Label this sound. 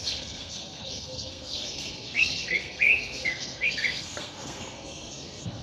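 bulbul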